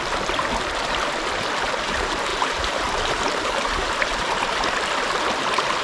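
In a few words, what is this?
stream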